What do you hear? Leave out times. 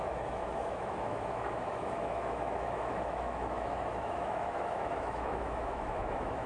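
Tokyo Metro 10000 series electric train running on the line, heard from inside the car.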